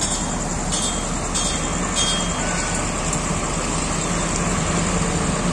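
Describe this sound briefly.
JCB excavator's diesel engine running steadily while its hydraulic rock breaker hammers at rock, with a fast high chatter and several sharp clicks.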